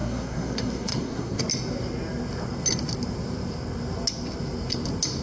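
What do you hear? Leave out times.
Scattered sharp metallic clicks and light knocks, about eight in all, as a four-jaw lathe chuck is turned by hand and its jaws adjusted while the stock is being indicated in. A steady hum runs underneath.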